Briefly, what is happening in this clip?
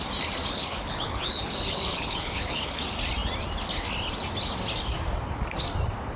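A flock of small birds chirping constantly in a dense, overlapping chatter, with low gusts of wind rumbling on the microphone now and then.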